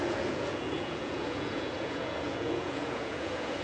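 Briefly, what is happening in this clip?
Dirt late model race cars' V8 engines running around the track at a distance, their pitch wavering as they circle, over a bed of crowd noise.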